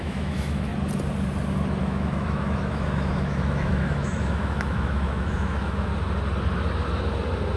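Bicycle tyres rolling over gravel: a steady, even rolling noise with a heavy low rumble, cutting off abruptly near the end.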